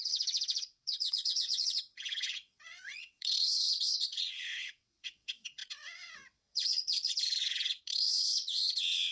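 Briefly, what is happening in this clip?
Caged lark singing.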